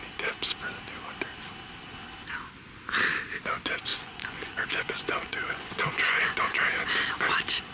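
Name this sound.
whispering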